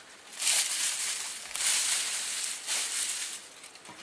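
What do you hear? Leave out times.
Dry straw being handled and pushed about, rustling and crunching in several spells.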